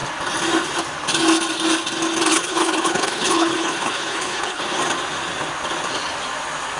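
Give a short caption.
Wood lathe running while a hand-held turning tool cuts the spinning wooden spindle, a steady machine hum under a rasping cutting noise.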